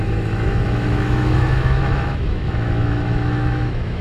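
Yamaha Vixion R's single-cylinder engine running at a steady cruising speed, over wind and road rumble. The engine note drops out briefly about halfway through, then comes back at the same pitch.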